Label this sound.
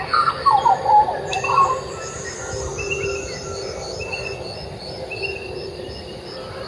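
butcherbird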